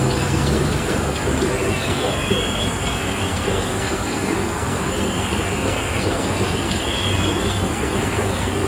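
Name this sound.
birds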